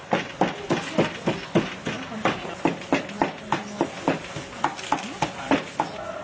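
Cleaver mincing raw fish on a thick wooden chopping block: steady, evenly spaced chops, about three a second.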